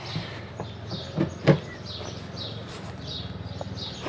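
A small bird chirping over and over, about twice a second, over a steady low mechanical hum, with a few sharp clicks.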